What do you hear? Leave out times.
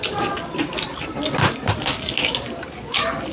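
Close-miked wet eating sounds from a person eating duck curry with the hands: tearing meat off the bone, chewing and lip smacks. Sharp, irregular clicks.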